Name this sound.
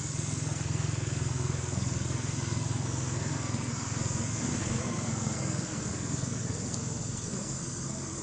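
motor vehicle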